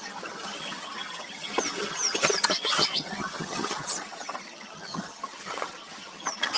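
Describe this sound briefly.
Wild birds chirping.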